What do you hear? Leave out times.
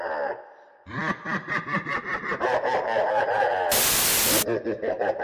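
A voice laughing in quick, evenly spaced pulses.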